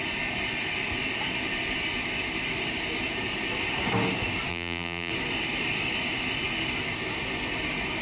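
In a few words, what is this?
steam locomotive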